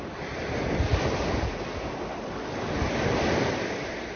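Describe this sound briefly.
Small Baltic Sea waves breaking and washing up a sandy beach.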